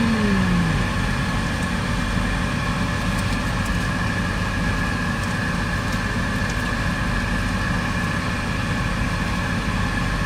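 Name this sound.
machine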